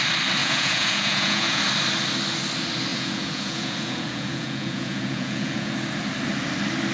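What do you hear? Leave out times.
Boeing 787 Dreamliner's twin turbofan engines running at taxi power as the airliner moves along the runway: a steady jet rumble with a high whine held on one pitch.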